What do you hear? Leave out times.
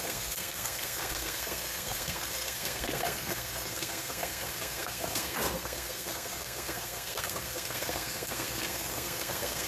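Steady sizzling and bubbling of food cooking on the stove: liver and sliced onions frying in oil, with steak simmering in gravy in the next pan.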